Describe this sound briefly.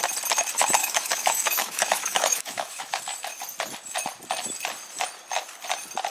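A carriage horse's hooves clip-clopping on a tarmac road as it pulls a carriage, in a steady run of sharp clicks.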